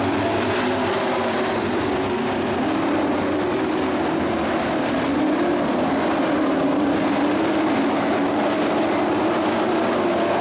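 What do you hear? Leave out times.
A pack of pro trucks racing on a dirt oval. Their engines run hard together in one steady, loud drone, the pitch rising and falling as the trucks come and go.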